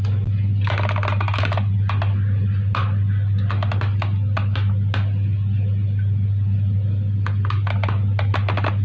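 Light clicks and taps in short clusters while egg yolk is dabbed into the hollowed centres of unbaked cookies on a baking tray, over a steady low hum.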